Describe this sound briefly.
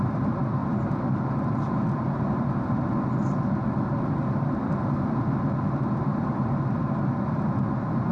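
Jet airliner cabin noise at cruise: a steady low drone of engines and rushing air, with a faint steady hum above it.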